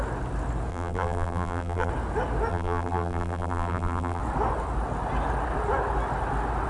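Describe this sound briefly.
Short, distant animal calls, like barks, repeated irregularly over a steady low outdoor rumble.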